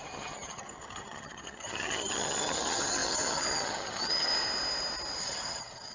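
Electric ducted-fan RC Viper Jet throttling up for takeoff: a high whine that rises in pitch and grows louder about two seconds in, then fades as the jet climbs away.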